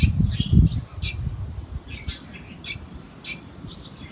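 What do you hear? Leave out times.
Barn swallow chirping: short high calls repeated many times throughout, often in quick clusters.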